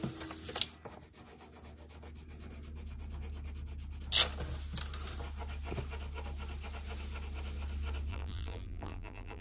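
Red wax crayon rubbing on paper in quick back-and-forth strokes, colouring in lightly, with a single sharp tap about four seconds in.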